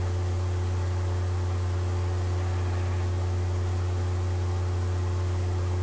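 Steady low hum with several fainter steady tones above it and nothing else.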